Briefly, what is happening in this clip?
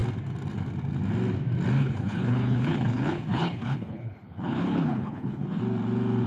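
The Raminator monster truck's engine revving hard, its pitch climbing and falling over and over as the truck drives onto and over the cars.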